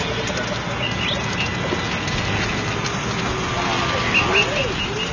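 Steady outdoor background noise with birds calling over it, ending in a quick run of short high chirps, about six a second.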